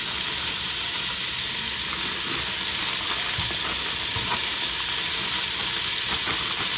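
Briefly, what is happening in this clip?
Shelled broad beans frying in oil in a pot, a steady sizzle that slowly grows louder as chopped herbs go in and steam rises.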